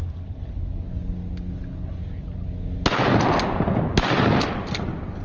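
Two shotgun shots about a second apart, fired at a flying duck, each followed by about a second of dying echo.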